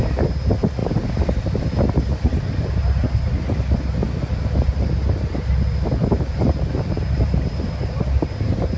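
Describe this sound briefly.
Wind buffeting the microphone on the open deck of a moving ferry, over the boat's steady low engine rumble and the wash of water along the hull. A thin steady high tone sits above it.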